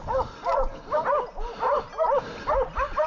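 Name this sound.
hounds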